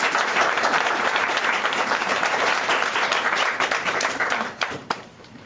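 Audience applauding, dense and loud for about five seconds, then dying away into a few last separate claps.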